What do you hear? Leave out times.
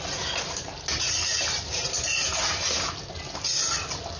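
A spoon stirring a thick mutton curry in a steel pan, scraping and knocking against the metal in irregular strokes.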